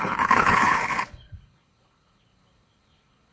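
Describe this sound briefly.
A potted bonsai in a plastic tub being shifted and turned on a concrete slab: three scraping bursts.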